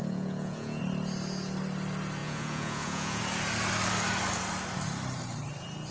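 A motor vehicle passing by: its noise swells to a peak about three and a half seconds in and then fades, over a steady low hum.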